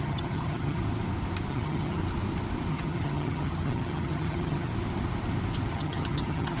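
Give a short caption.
Scattered light metallic clicks of hand tools on the bolts of a BMW engine's rear main seal housing, coming in two spells, over a steady hum and hiss.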